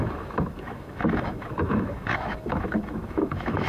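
Pedal-drive fishing kayak being pedalled: a string of short knocks and clunks from the pedals and hull, about two a second, over a faint wash of water.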